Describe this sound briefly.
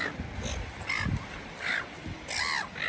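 Silver gulls calling.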